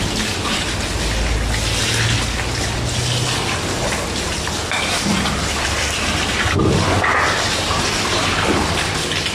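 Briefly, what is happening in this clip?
Water running from a hose onto a wooden cutting board as pieces of tuna are rinsed under it, with a few knocks as the fish is handled on the board.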